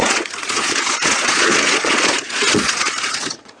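Crumpled brown kraft packing paper rustling and crinkling as it is pulled out of a cardboard box, stopping about three and a half seconds in.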